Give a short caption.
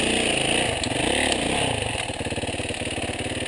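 Yamaha enduro dirt bike engine revving up and down as the throttle is worked on a slow, steep off-road climb, its pitch rising and falling several times.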